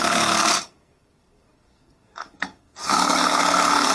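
Cordless power driver running in two bursts of about a second each, one at the start and one about three seconds in, tightening nuts onto carriage bolts through a steel bracket. A couple of faint knocks come between the bursts.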